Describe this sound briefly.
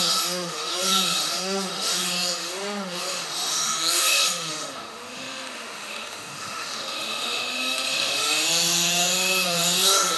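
OS .40 FP two-stroke glow engine of a radio-controlled model airplane in flight.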